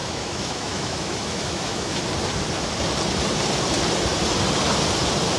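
Steady outdoor background hiss that grows slightly louder, with a few faint ticks.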